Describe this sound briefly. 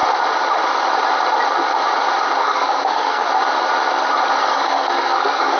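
Fiorenzato Allground's 64 mm flat burrs grinding coffee beans at an espresso setting.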